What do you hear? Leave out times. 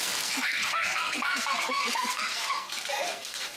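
Crinkly rustling of a plastic bag being tugged by a small dog.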